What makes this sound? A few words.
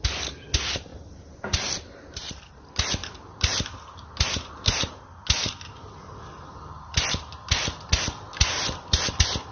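spray paint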